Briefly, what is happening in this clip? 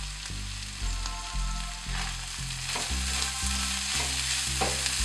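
Minced beef, onions and peppers sizzling steadily in a hot frying pan, with the short scrapes of a wooden spoon stirring through them.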